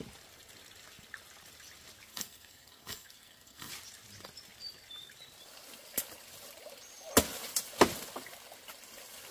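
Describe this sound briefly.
Bamboo being cut and stripped with a blade: irregular sharp chops and cracks of the stalk and its branches, with leaves rustling between them.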